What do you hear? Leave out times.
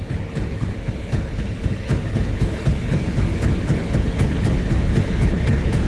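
Deep, steady rushing wind and rumble of a dragon's flight through storm clouds.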